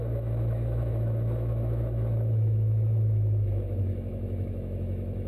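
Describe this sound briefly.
Ford Escort race car's Millington four-cylinder engine heard from inside the cabin.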